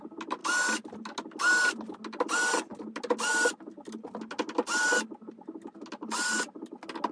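Cordless drill-driver backing out fine-thread screws from a mixing console's bottom panel, in about eight short bursts, each about half a second, of a motor whine that quickly rises in pitch and then holds.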